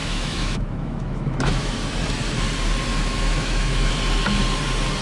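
Electric sunroof motor of a BMW E46 running as the one-touch power moonroof moves. About a second in it stops for just under a second, then starts again with a click. The engine idles underneath.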